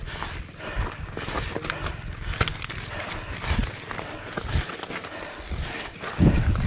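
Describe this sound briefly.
Mountain bike rolling over a loose, stony dirt track: the tyres crunch on the rocks and the bike rattles with many irregular sharp knocks.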